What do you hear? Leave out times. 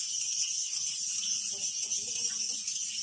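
Steady high-pitched buzzing of a forest insect chorus, with faint scattered clicks and rustles beneath it.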